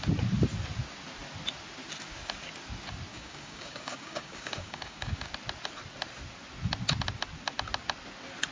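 A person eating roasted chicken: chewing with a run of small sharp clicks and crunches, and a few low muffled thumps at the start and again about six and a half seconds in.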